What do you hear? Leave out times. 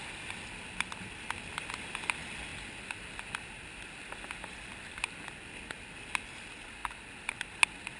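Fast-flowing flooded river rushing steadily.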